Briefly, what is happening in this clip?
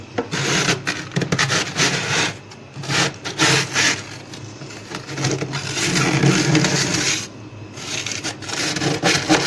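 A plastic ruler scraping thick frost off the inside of a freezer in repeated strokes of uneven length, shaving the frost loose so it piles up on the ruler.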